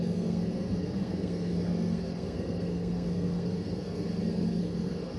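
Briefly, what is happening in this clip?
Cabin noise inside a Boeing 717 on the ground, its rear-mounted Rolls-Royce BR715 turbofans at idle: a steady hum with a constant low drone and no change in engine power.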